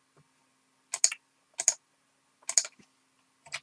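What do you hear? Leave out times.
Computer mouse clicks and keyboard keystrokes.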